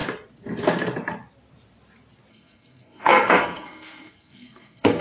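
Blender jar and kitchenware being handled on the counter: rustling and clatter, then two sharp knocks close together about three seconds in and another near the end. A steady high-pitched trill runs underneath.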